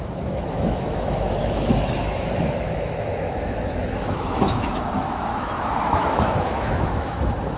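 Road traffic on a street, with a car passing by about halfway through, over wind rumbling on the microphone.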